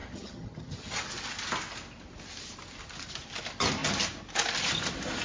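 Metal oven rack and wire roasting rack clattering and clicking as a loaded tray is slid into an oven, with a run of sharp rattles about three and a half to four and a half seconds in.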